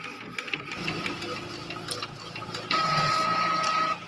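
Epson L805 inkjet printer printing the back side of a sheet, its mechanism running with a soft uneven whir. About three seconds in, a louder steady high-pitched whine starts as the printed sheet is fed out, stopping at the end.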